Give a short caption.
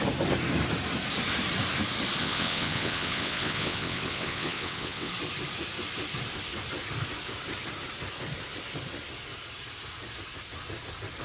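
Orenstein & Koppel steam tank locomotive O&K No. 1 hissing loudly as steam blows from its cylinders, with the train running along the rails. The sound fades steadily as the locomotive moves away.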